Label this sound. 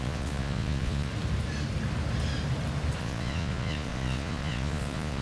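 bird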